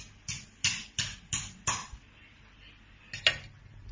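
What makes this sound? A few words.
ladle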